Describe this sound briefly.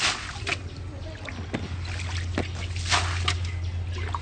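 Muddy pond water being bailed with a metal bowl.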